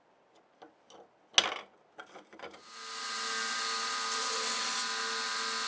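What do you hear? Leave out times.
Aluminium foil crackling and crinkling in irregular bursts as it is pulled off blocks of stabilized walnut.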